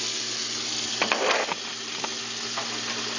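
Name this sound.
tap water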